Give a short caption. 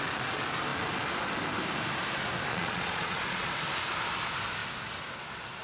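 Boeing 787 Dreamliner's twin jet engines during its landing rollout.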